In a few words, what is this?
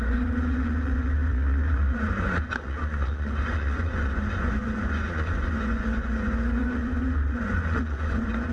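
UTV engine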